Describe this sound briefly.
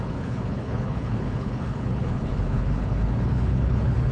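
Car cabin noise.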